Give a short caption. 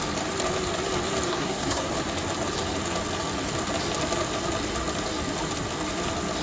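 Pedal-powered bicycle blender running: the pedalled rear wheel spins the blender, giving a steady mechanical whirr with a faint pitch that wavers slightly with the pedalling.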